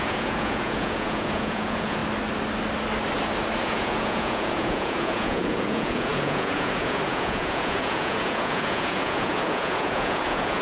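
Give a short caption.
Steady rush of surf and wind with the faint hum of a Yamaha outboard motor on a center-console boat running at speed.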